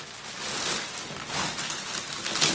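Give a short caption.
Plastic packaging crinkling and rustling in irregular bursts as chair parts are unwrapped by hand.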